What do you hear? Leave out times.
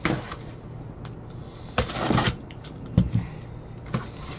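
Irregular knocks, taps and rustles of a cardboard trading-card case and other items being handled and moved on a table.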